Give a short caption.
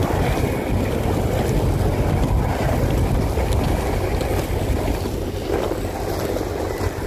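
Wind rumbling on a phone microphone over the steady rolling of inline skate wheels on pavement, with a few faint clicks.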